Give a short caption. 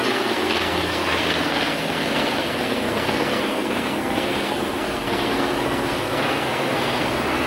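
Consolidated PBY Catalina flying boat's twin Pratt & Whitney R-1830 Twin Wasp radial engines droning steadily as it flies past.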